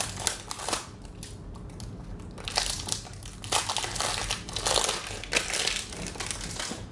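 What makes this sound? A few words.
plastic packaging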